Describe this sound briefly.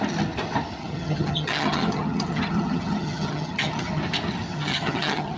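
Hitachi hydraulic excavator's diesel engine running under load as it digs and swings.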